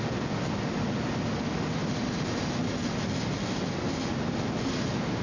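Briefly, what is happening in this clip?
Machinery inside the deck of the Silver Spade, a Bucyrus-Erie 1850-B stripping shovel, running: a loud, steady mechanical noise with a low hum underneath.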